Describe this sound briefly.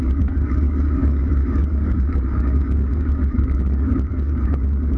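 Wind rushing over the microphone of a camera on a bicycle during a fast road descent: a loud, steady low rumble that does not let up.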